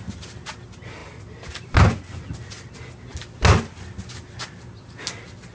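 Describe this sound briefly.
Kicks and punches landing on a freestanding heavy bag, each a sharp thud.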